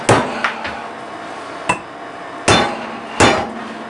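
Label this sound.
hammer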